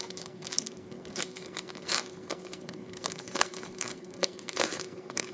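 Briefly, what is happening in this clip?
Foil wrapper of a Topps Triple Threads football card pack being torn open and crinkled by hand.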